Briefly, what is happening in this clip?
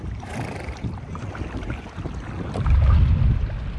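Seawater sloshing and splashing around horses' legs as they wade in the shallows.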